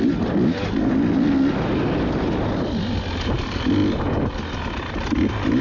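Husqvarna dirt bike engine running under a rider's throttle, its note rising and falling over and over as it is ridden along a rough trail.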